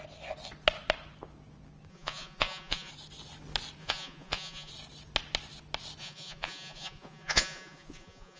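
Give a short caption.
Chalk writing on a chalkboard: a string of sharp taps and short scratching strokes as words are written out.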